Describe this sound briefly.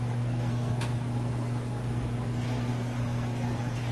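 Steady low machine hum with an even airy rush, the constant drone of indoor building machinery.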